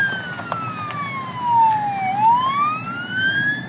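Emergency vehicle siren wailing faintly, its pitch falling slowly for a little over two seconds, then rising again.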